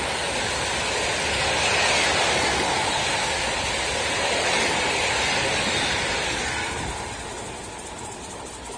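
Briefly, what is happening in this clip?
Express passenger train running through a station at speed.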